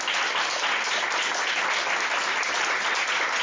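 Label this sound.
applause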